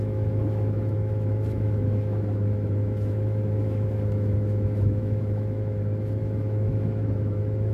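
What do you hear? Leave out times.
Fishing boat's engine running at a steady speed, a constant low drone with a steady higher hum riding on it.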